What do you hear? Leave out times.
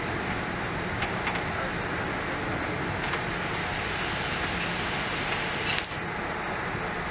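Steady rushing hum of a Boeing 787-8's cabin air conditioning while the aircraft sits parked at the gate, heard from inside the cabin, with a few faint clicks.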